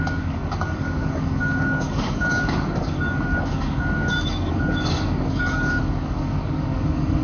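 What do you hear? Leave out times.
Hitachi ZX200LC-3 excavator's diesel engine running steadily under hydraulic work.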